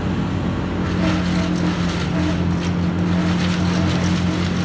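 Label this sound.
crane engine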